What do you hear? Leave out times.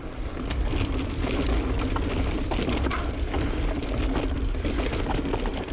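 Mountain bike riding down a dirt singletrack, heard from a camera on the bike: wind rumbling on the microphone, tyres rolling over dirt, and chain and frame rattling over bumps.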